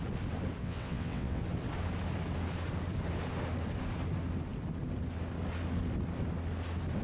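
Strong wind buffeting the microphone over the rush of choppy water, in gusts, with a motorboat's engine humming steadily underneath.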